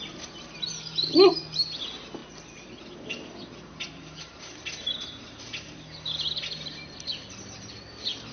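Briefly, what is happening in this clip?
Birds chirping in the background over faint, scattered clicks of an Alaskan Malamute puppy gnawing a pig's ear, with a low steady hum underneath.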